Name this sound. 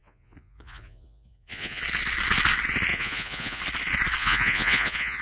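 velcro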